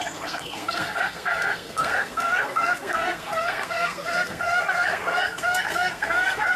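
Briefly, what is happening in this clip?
Chickens clucking in repeated short calls, with scattered light clicks.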